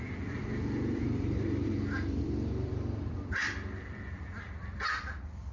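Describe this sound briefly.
Two chihuahuas growling steadily while playing tug-of-war over a toy, with three short sharp yips.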